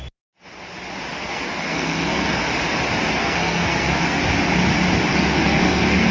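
Water of a small rocky stream running over rapids: a steady rush of noise that fades in after a brief silence near the start.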